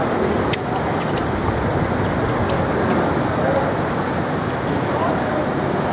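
Indoor swimming pool hall ambience: a steady wash of water noise echoing in the hall, with faint distant voices and a few small clicks.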